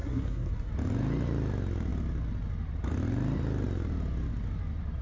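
2022 Harley-Davidson Road Glide Special's Milwaukee-Eight 114 V-twin on its stock factory exhaust, revved twice by hand from idle. Each time the pitch rises and falls back to a steady idle, with the tail of an earlier rev dying away at the start. The stock note is quiet.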